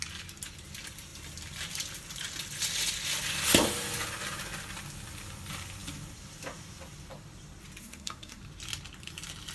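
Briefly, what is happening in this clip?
Plastic bag crinkling and rustling as a slab of marinated tocino is squeezed out of it into an aluminium wok.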